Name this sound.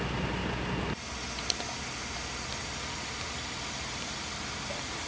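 fire engine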